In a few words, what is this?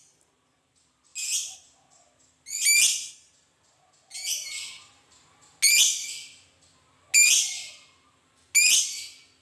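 lovebird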